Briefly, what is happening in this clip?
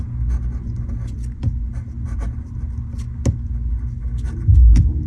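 Someone writing by hand: a run of short scratchy strokes and clicks.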